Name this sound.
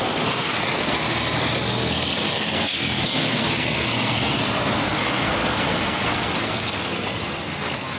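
garbage truck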